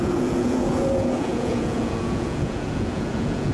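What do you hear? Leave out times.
JR 107-series electric multiple unit, six cars, arriving at a station platform.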